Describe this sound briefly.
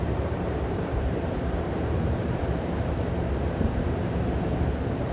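Steady drone of heavy machinery during ship-to-ship bulk cargo loading: an even rushing noise with a few faint steady hums.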